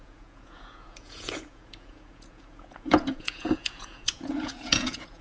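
Chewing food close to the microphone, with wet mouth smacks and a few sharp clicks clustered between about two and a half and five seconds in.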